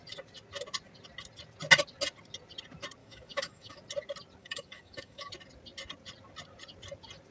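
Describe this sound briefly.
Thin steel rebar being bent by hand on a steel pin bending jig, giving many small irregular metallic clicks and taps as the bar shifts against the pins.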